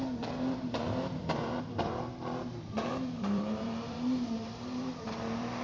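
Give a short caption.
Nissan SUV engine held at high revs while the vehicle slides on wet ground.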